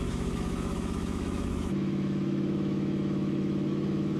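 1972 Chevrolet Nova's engine running steadily. The engine sound changes abruptly about two seconds in to a different, steadier note.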